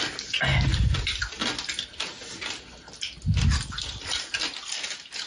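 Men eating crab curry with their hands make short wordless mouth and throat sounds, twice: once about a second in and again about three and a half seconds in, with faint smacking between.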